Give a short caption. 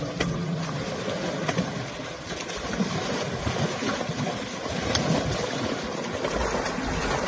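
Shallow river water splashing and sloshing as a baby elephant rolls and thrashes at the edge while adult elephants wade beside it, with faint scattered ticks of spray.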